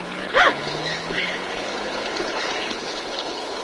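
Steady rain with a vehicle engine whose low note slowly rises as it drives off. A short, high cry cuts in about half a second in and is the loudest sound.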